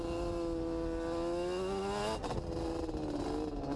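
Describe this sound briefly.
Off-road motorbike engine revving up and down as it is ridden over sand dunes.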